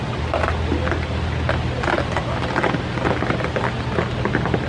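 Goats crunching and chewing treats taken from a hand: a run of irregular, crisp crackles and clicks.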